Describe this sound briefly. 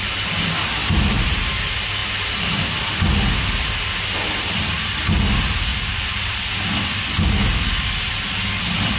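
Rubber gasket cutting machine running with a steady hiss and hum as it slices an NBR rubber tube into rings.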